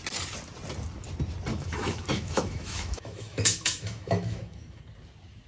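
Embers crackling in a clay tandoor oven: scattered sharp clicks and pops over a low rumble that fades about halfway through.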